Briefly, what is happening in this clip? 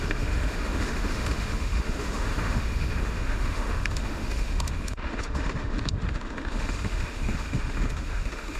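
Mountain bike being ridden over a rough trail: tyres running and the bike rattling over the ground, with wind rumbling on the microphone.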